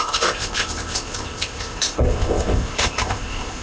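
Orange juice poured from a metal pitcher into a glass, with small clicks and trickling, then drinking from the glass with a low, dull gulping sound from about two seconds in.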